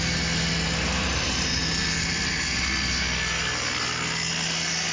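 Handheld corded electric circular saw running steadily and loudly as it cuts through a plywood sheet.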